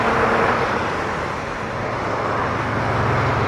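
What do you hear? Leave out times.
Jet airliner's engines during a landing in heavy rain.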